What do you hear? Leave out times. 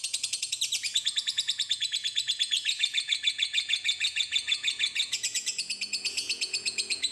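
A lovebird's long 'ngekek'.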